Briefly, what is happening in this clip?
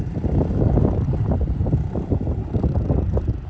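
Wind buffeting the microphone in uneven gusts, with a motor vehicle's engine running underneath.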